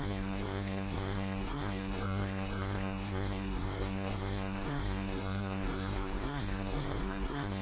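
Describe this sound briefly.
A steady hum made of several fixed tones over a faint even hiss, with no thunder or rain heard.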